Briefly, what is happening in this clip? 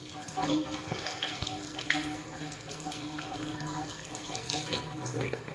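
Tap water running into a sink, a steady hiss with a faint hum of tones under it and a few light knocks and clatters.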